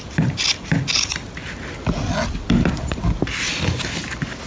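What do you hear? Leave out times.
Kitchen scissors snipping through fibreglass mesh.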